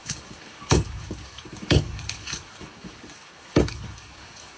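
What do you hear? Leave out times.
A heavy curved knife chopping chicken meat and bone on a wooden log chopping block.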